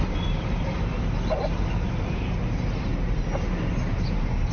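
Steady low rumble of outdoor street background noise, with a couple of faint short sounds over it.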